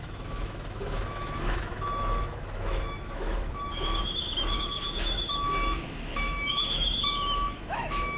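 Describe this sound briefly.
Heavy truck's reversing beeper sounding a steady, regularly repeated single-tone beep as the truck and trailer back up, over the low running of its diesel engine.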